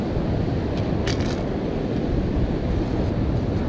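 Strong wind buffeting the microphone in a steady low rumble, with breaking surf underneath; a brief rustle about a second in.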